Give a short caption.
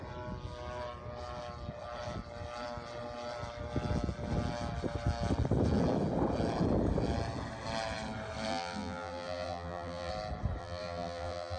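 The Desert Aircraft DA-60 single-cylinder two-stroke petrol engine and propeller of a large radio-control Extra 300 aerobatic plane in flight, its buzzing note rising and falling in pitch as the plane manoeuvres.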